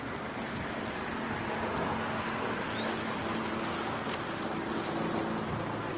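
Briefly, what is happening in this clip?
Steady road traffic noise: cars running on a street close by.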